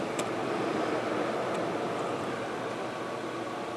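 Steady low hiss of room noise, with a faint tick or two from cards being handled.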